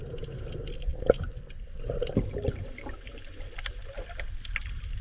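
Underwater reef ambience picked up by a camera in its housing: scattered sharp clicks and crackles over a low rumble, with a few short bubbly gurgles.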